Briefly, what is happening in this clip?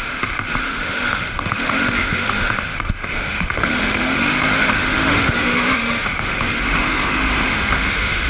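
Dirt bike engine running under way, its pitch rising and falling repeatedly as the throttle is opened and closed.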